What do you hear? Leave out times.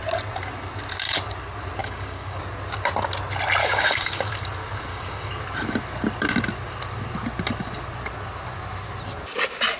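Wet handling of freshwater mussels: scattered clicks and taps with short squelching sounds, a few sharper knocks among them.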